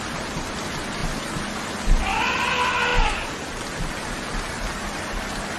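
Steady rain falling, with one animal cry about one and a half seconds in that rises and then falls in pitch over about a second, and low thumps at its start and end.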